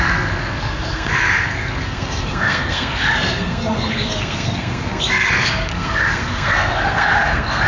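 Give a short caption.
Crows cawing, many short calls repeated throughout, over a faint steady low rumble.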